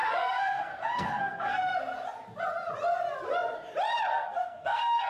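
Several people's voices making short, arching, rising-and-falling vocal noises one after another, imitating fireworks, with a sharp thump about a second in.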